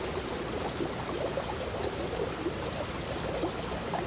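Rushing stream water: a steady flowing rush with many small bubbling, gurgling notes.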